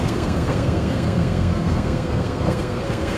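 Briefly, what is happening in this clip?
Road traffic.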